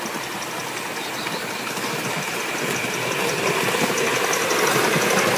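Gauge 1 model of a North Eastern R1 4-4-0 locomotive running along the track, a fast, even mechanical chatter that grows louder as it draws near.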